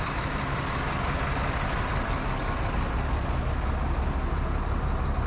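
Hopper bottom semi truck's diesel engine running steadily at low speed while the truck is slowly maneuvered into position over a grain auger pit, a deep drone that grows a little heavier in the last second or two.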